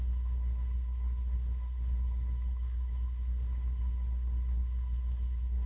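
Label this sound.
hum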